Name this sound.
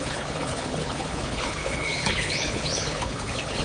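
ambience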